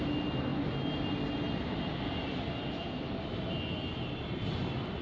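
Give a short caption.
Yellow EMU local train running away down the line, a steady rumble that slowly fades.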